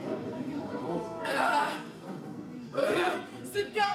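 Voices from a stage performance: a low murmur of overlapping voices, then two loud, breathy vocal outbursts, one about one and a half seconds in and one about three seconds in.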